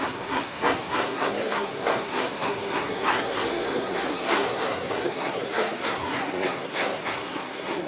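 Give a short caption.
Steam-hauled passenger train heard from on board a carriage, its wheels clattering over rail joints and points on a curve.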